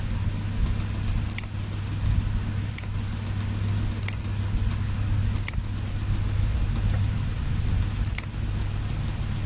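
Computer mouse clicks, about seven single clicks spaced a second or more apart, over a steady low background hum.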